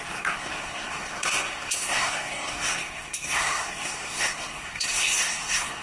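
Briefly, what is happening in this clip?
A cooking spoon stirring a simmering curry in an aluminium kadai, scraping against the pan in an irregular string of strokes.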